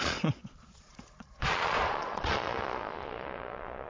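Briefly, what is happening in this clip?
Three shotgun blasts.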